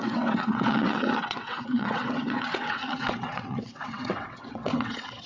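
Hot water poured in a steady stream from a kettle into a plastic bucket of live forest crabs (kagang), splashing into the water already in the bucket, with scattered sharp clicks. The crabs are being scalded before cooking.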